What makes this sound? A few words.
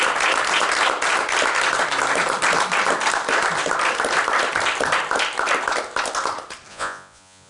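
applause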